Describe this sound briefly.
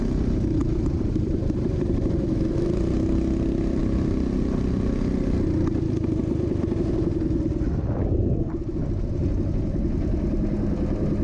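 Coleman CT200U-EX mini bike's single-cylinder engine, fitted with a straight pipe, running under way.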